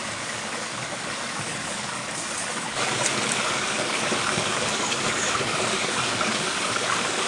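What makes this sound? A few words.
stream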